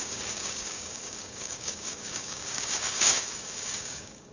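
Thin plastic wrapping around rolled-up clothes crinkling and rustling as it is pulled open, with a louder crackle about three seconds in; it stops shortly before the end.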